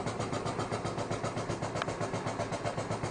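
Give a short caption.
Model live-steam Jowett poppet-valve engine running steadily under steam.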